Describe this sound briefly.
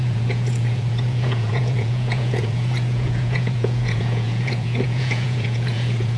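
Close-miked chewing of a soft sausage, egg and cheese English muffin sandwich, with small irregular wet mouth clicks.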